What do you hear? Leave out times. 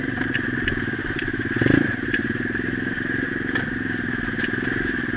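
Pit bike engine running while riding over a rough dirt track, its pitch rising and falling with the throttle, with a few sharp knocks from the bumps.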